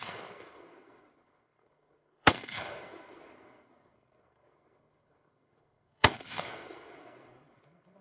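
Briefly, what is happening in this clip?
Three gunshots in a hunt.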